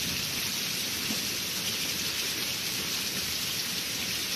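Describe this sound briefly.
Heavy rain falling steadily in a thunderstorm, with thunder rumbling.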